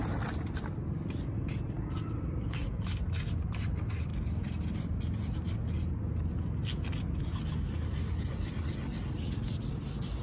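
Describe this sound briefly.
Hand-sanding of the grey base coat on a motorcycle engine's cylinder fins and casing: a steady scratchy rubbing as the paint is rubbed down smooth.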